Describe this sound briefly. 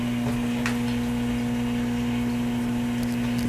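Microwave oven running mid-cook: a steady electrical hum.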